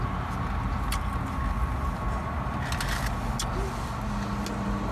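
Steady low hum of a car heard from inside the cabin, with a thin steady whine above it. A few faint clicks and a short rustle come from handling food in a foam takeout box.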